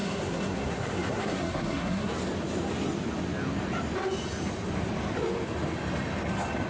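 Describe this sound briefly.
Freight cars rolling past close by with wheel clatter and rumble.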